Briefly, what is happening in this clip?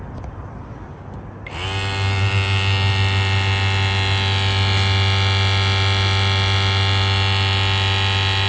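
Small internal sampling pump of a Dräger Multi-PID 2 photoionization monitor running with a steady hum.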